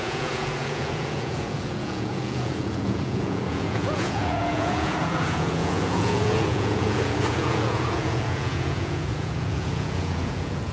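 A field of stock cars running laps on a short oval, their engines blending into one steady loud drone that swells as the pack comes past about halfway through.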